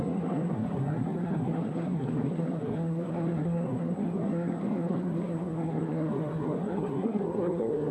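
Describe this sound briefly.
Several dirt late model race cars' V8 engines running around a dirt oval in a steady, continuous drone.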